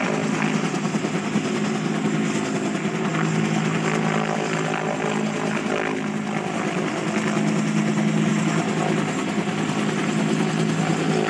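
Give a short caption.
Loud, steady engine drone holding an even pitch.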